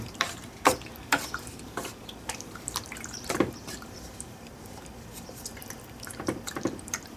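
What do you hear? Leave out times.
Wooden spatula stirring rigatoni through thick tomato meat sauce in a steel pan: irregular wet squelches and light knocks and scrapes of the spatula against the pan.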